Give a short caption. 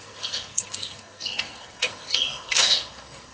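Scattered clicks, knocks and rattles of hands and tools working around a car engine's exposed camshaft with the valve cover off, the engine not running. A few sharper knocks stand out.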